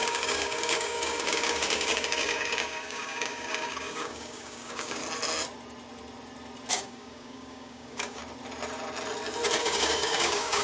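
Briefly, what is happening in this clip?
Vertical bandsaw cutting through a small piece of aluminum: a harsh, noisy cutting sound in long stretches.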